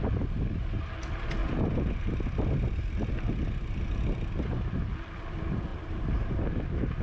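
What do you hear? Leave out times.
Wind buffeting the microphone while riding a bicycle: a loud, gusty rumble that rises and falls.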